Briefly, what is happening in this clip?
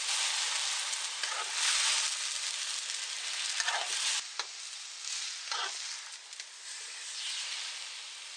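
Food sizzling in hot oil in a cooking pan.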